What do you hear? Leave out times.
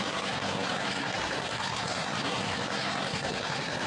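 John Deere two-cylinder tractor engine working under load as it drags a concrete-block weight sled, its exhaust popping in a steady, rapid beat.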